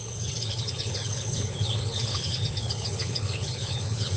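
Natural ambience: insects chirping in quick high pulses and short bird calls over a steady low hum.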